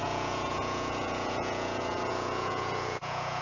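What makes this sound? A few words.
diesel railcar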